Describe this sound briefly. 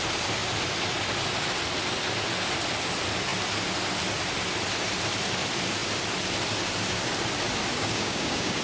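Small waterfall pouring down a rock face and splashing into the sea, a steady rush of falling water.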